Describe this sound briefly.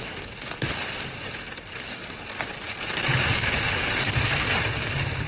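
Dry twigs and brush crackling and rustling as a freshly cut sapling is pulled and handled through dry undergrowth.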